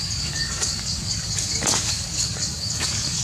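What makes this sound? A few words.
insects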